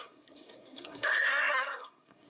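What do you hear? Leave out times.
Persian cat yowling over and over in protest at being bathed.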